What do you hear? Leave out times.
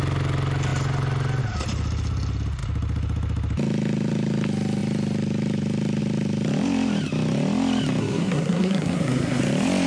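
2020 CFMOTO CForce 450L ATV's single-cylinder engine running while the quad pushes snow with its front plow blade.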